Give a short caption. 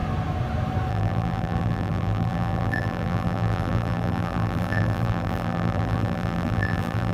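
Mitsubishi traction elevator car travelling upward: a steady low rumble with a faint whine that slowly rises in pitch.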